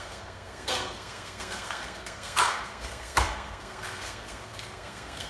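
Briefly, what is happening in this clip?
Chicken pieces with bell pepper and onion sizzling in a stainless steel wok: a steady hiss broken by four sharp pops or knocks.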